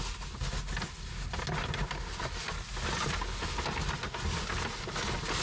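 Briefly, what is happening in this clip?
Rustling and small knocks from a person shifting about in a car seat and reaching around, his jacket brushing against the seat, in uneven swells over a steady low hum.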